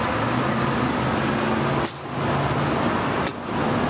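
A steady mechanical hum with a low drone, briefly dipping twice.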